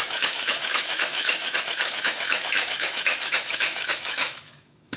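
Ice rattling hard inside a Boston shaker, a stainless tin capped on a pint glass, as a cocktail is shaken; the rapid rattle stops about four and a half seconds in, followed by a single sharp knock.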